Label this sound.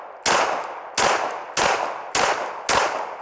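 pistol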